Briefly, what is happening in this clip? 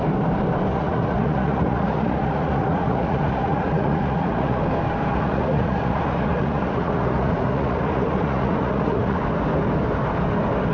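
Cabin noise of an SMRT C751B metro train running between stations: a steady rumble of wheels on rail with a faint whine over it.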